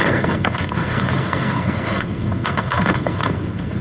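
Crumpled kraft-paper packet being opened and handled, soft rustling and then a scatter of short crinkly crackles a little past halfway.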